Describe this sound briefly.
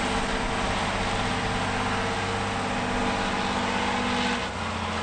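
Heavy turbo-diesel engine of an 8x8 trial truck revving hard under load as it drives through deep mud and water. It is held high in long pulls.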